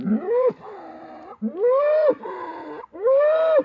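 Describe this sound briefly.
Bull bellowing loudly: a short low call.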